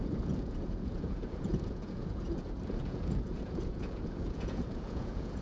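A four-wheel drive fording a shallow river: water splashing and rushing around the wheels and body over a low engine rumble.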